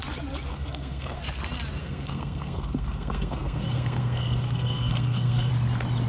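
Horse chewing a treat taken from the hand, with faint crunches, over a steady low hum that gets louder about two-thirds of the way through.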